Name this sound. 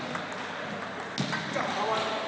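table tennis ball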